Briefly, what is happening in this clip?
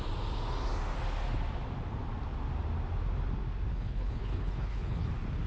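Car driving at low speed, heard through a camera microphone: a steady low rumble of road and wind noise.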